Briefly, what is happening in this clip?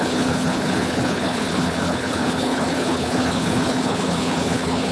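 Cessna 172SP's four-cylinder Lycoming engine and propeller droning steadily in flight, heard from inside the cabin as a loud, even hum with a few held low tones over a hiss of rushing air.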